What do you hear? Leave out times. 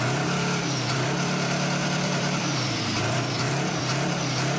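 Detroit Diesel V engine running with no exhaust pipes fitted, on its first start-up. It idles steadily.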